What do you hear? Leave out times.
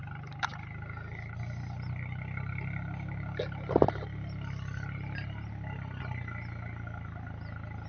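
Steady low outdoor hum with a few sharp clicks and taps from the small metal contacts and plastic housing of a motor starter being handled.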